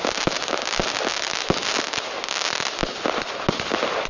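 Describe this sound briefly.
A 65-shot brocade-with-crackle firework cake firing: a rapid, unbroken run of sharp shot reports and bursting shells, with crackling between them.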